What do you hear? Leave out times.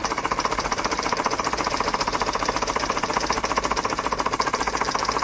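1902 Bing toy steam engine running fast with a rapid, even mechanical clatter.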